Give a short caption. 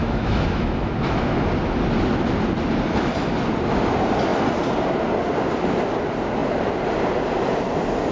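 R46 New York City subway train coming out of the tunnel and pulling into an underground station, running loudly on the rails with a heavy rumble and some clatter from the wheels.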